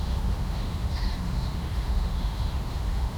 Panketal, Berlin - morning ambience
Panketal, river Panke (inaudible), morning ambience, distant traffic hum (6dB filter at 80Hz)
(Sony PCM D50, DPA4060)
Berlin, Germany, 14 February 2019, 08:20